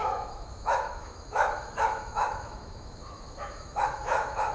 Taitung Forest Park, Taiwan - The park at night
The park at night, Birds singing, Dogs barking, The distant sound of traffic and Sound of the waves, Zoom H6 M/S